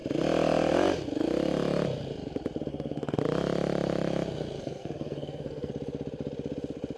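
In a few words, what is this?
motorcycle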